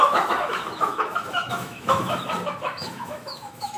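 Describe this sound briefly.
Caged chickens clucking.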